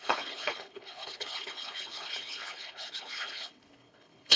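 Metal spoon stirring a thin yeast-starter batter in a stainless steel bowl, scraping against the sides. The stirring stops about three and a half seconds in, and near the end the spoon strikes the bowl in a few sharp, ringing clinks.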